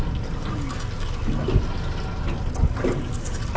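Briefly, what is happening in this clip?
Water lapping against a boat's hull over a steady low rumble.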